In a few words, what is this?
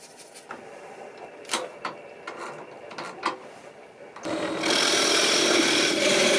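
wood lathe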